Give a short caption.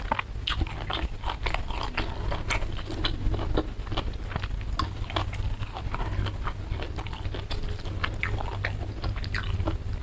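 Close-miked chewing and crunching of food eaten by hand, including raw leafy greens, with many small wet mouth clicks.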